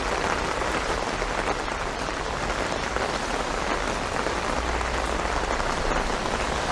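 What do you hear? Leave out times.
Steady rain falling, a dense, even hiss with no breaks.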